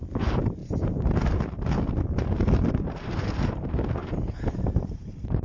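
Strong wind buffeting the microphone: a loud, low rumble that rises and falls in gusts.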